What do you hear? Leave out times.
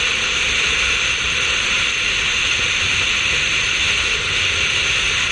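Steady rush of wind and road noise buffeting a roof-mounted GoPro on a car travelling at speed; the hiss is even throughout, with no distinct engine note above it.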